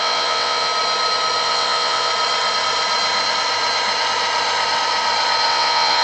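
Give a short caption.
OO gauge model of an NIR class 111 diesel locomotive running, its Zimo sound decoder playing the recorded EMD diesel engine sound through the model's small speaker: a steady engine note with a high whine.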